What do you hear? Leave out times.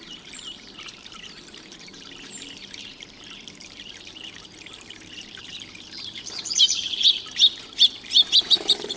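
Water trickling and pattering steadily from a two-tier birdbath fountain.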